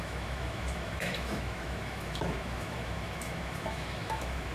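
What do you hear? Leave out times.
Cooked burdock and its liquid being poured from a pot into a plastic hand-blender beaker, a wooden spatula scraping and pushing the food out, with a few light clicks and knocks of utensil against pot and beaker.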